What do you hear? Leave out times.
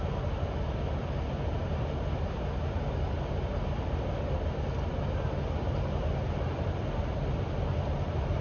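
The diesel engine of an NSWGR 44 class Alco-design diesel-electric locomotive runs steadily at low power with a deep, even drone that does not rev up or down.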